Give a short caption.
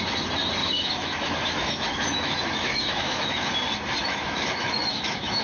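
Tracked earthmoving machine moving under power: diesel engine running with the squeal and clanking of steel crawler tracks, growing slowly louder.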